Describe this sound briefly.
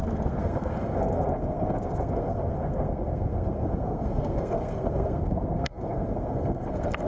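Mountain bike riding fast down a dirt singletrack, picked up by a handlebar-mounted camera: a steady, loud rumble of wind and trail vibration with scattered rattling knocks from the bike over bumps.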